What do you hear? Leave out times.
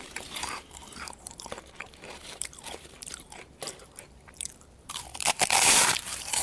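Pringles potato crisps being bitten and chewed: a run of sharp, rapid crunches throughout.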